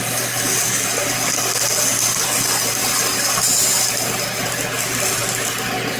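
Chicken drumsticks sizzling and crackling on a miniature kettle grill as metal tongs turn them, with small clicks of the tongs against the wire grate, over a steady low hum.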